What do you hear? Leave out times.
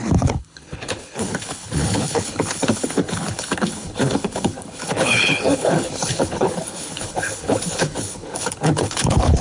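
Handling noise: irregular rustling, clicks and knocks from hands working a foil-faced sound-deadening mat and the camera.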